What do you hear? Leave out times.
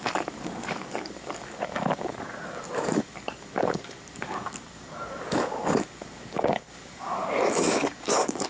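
Close-miked eating sounds: a person chewing and biting, with many sharp crunchy snaps.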